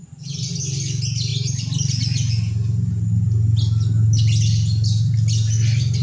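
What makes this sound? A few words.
birds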